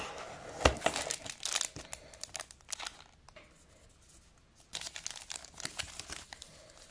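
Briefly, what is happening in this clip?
Plastic wrap and packaging tearing and crinkling as a Pokémon card Elite Trainer Box is unwrapped. The sound comes in several irregular bursts with quieter handling between them, and there are a few sharp crackles.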